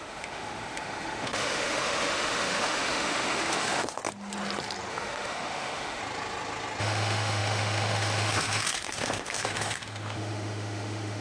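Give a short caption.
Car engine idling as the tyre rolls slowly over plastic toys, which crack and crunch under it in about five bursts. The steady engine noise jumps in level between short clips.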